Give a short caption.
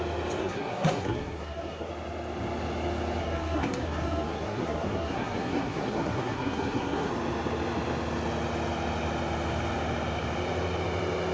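Remote-control toy excavator's electric motors and gears whirring steadily as it drives and works its arm in sand, with a couple of sharp clicks.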